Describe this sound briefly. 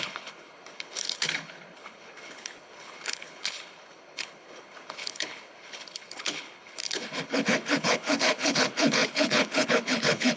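Hand saw cutting through dry branches in three bouts of quick back-and-forth strokes. Single sharp wooden clicks from the branches being handled come between the bouts.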